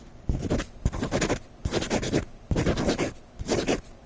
Pen Paper
scribbling on paper with a fountain pen, then flipping a few pages
fountain, ink, paper, pen, scribble, sign, signature, write, writing